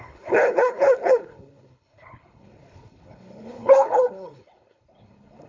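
Dogs barking: four short barks in quick succession about half a second in, then another loud burst of barks around four seconds in.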